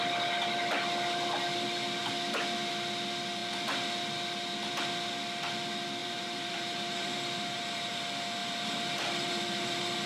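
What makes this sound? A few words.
shop vac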